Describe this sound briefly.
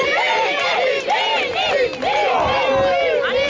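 Wrestling-match crowd of many high voices shouting and calling out together, with no pause.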